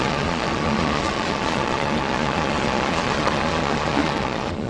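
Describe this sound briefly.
Pickup truck driving slowly over frozen pasture, heard with the window open.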